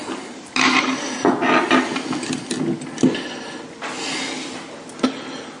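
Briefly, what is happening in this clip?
Small plastic and metal scale-model parts (wheel and suspension assembly) being handled and fitted: a run of sharp clicks, knocks and rubbing.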